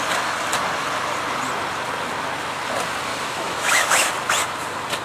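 1/10-scale electric RC off-road buggies running on a dirt track: a steady high hiss of motors and tyres on loose dirt, with a sharp, scratchy burst of whine and scrabbling about three and a half seconds in.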